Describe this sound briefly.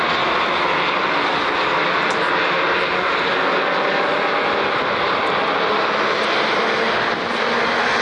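Air-cooled Volkswagen flat-four engine noise of Formula Vee racing: a loud, unbroken engine drone held at racing speed, its pitch drifting only slightly.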